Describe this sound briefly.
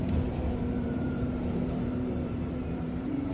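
Bus heard from inside the cabin.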